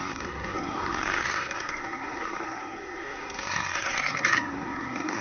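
Three Arduino-driven stepper motors turning the roller inductor and variable capacitors of a Murch 2000 antenna tuner, running the tuner to its 40-meter preset. They make a steady whining hum of several tones that grows brighter and louder for short spells, about one and a half seconds in, around four seconds in, and near the end.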